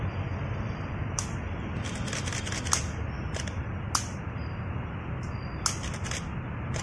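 A series of short, sharp clicks at irregular intervals, a few in a quick run about two and a half seconds in, over a steady low background noise.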